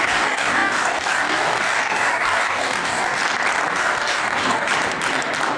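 Crowd applauding, dense and steady, tailing off near the end.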